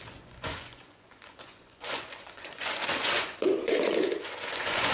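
Clear plastic wrap crinkling and tearing as it is pulled off a new radiator, in uneven bursts, quieter for about a second near the start and busier from about two seconds in.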